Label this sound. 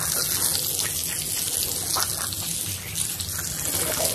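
pressure washer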